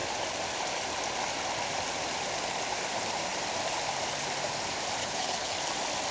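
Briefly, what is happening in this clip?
Bush creek rushing over rocks, a steady rush of water.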